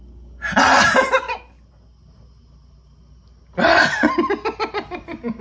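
A man's hearty laughter: a short loud outburst about a second in, then a longer laugh from about four seconds that breaks into quick ha-ha-ha pulses.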